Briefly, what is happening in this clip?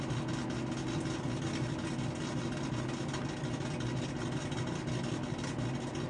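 Microwave oven running with a steady hum and buzz while broken 150-watt flood lamp bulbs glow with plasma inside.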